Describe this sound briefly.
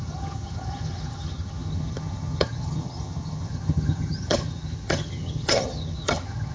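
Meat cleaver chopping through a large striped catfish on a round wooden chopping board.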